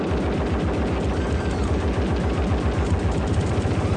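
Early hardcore (gabber) track in a DJ mix: a fast run of rapid, evenly repeated distorted hits with heavy bass, starting abruptly.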